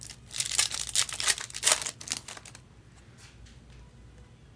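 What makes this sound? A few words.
card pack wrapper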